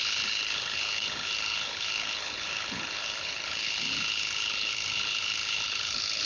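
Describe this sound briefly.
Electric pet clipper fitted with a 2 mm blade, running steadily with a high whine over a hiss as it shaves through a Persian cat's dense matted fur close to the skin.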